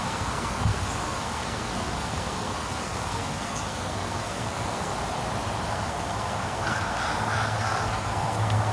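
Rural outdoor ambience: a steady background hiss with a few faint, high bird chirps, and a short series of bird calls about seven seconds in. A low engine hum from a distant vehicle builds toward the end.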